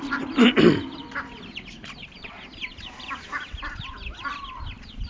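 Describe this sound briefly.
A flock of chickens clucking while they feed, with many short high chirps throughout.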